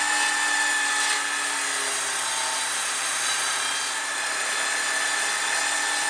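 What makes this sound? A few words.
table saw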